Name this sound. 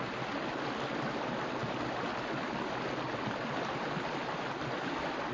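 stream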